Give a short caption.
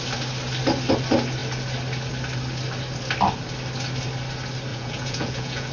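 Onions and green chillies sizzling in hot oil in a pot over a gas flame, a steady hiss over a low hum.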